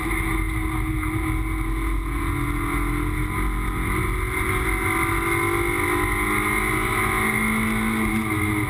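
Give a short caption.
Toyota MR2 race car's mid-mounted engine heard from inside the cabin, driven hard on track. The engine note rises and falls repeatedly with throttle and gear changes.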